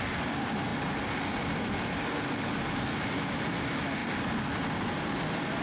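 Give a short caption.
Big farm tractor's diesel engine running steadily, with a constant low hum and no change in speed.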